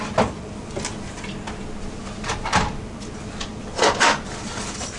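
Knocks and clicks of plastic tool cases and sockets being handled and set down, with a louder pair of knocks about four seconds in.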